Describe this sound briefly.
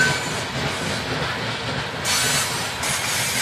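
Loaded coal cars rolling past on steel wheels.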